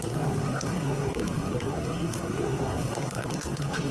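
Chopsticks and spoons clicking against ceramic bowls and plates in short, scattered clicks, over a steady low hum of street traffic and faint background chatter.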